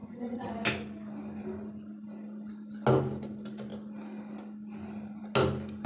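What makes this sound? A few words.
spoon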